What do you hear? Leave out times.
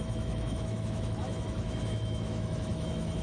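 Helicopter cabin noise heard from inside with the door open: a steady low drone of engine and rotor with a constant high whine over rushing air.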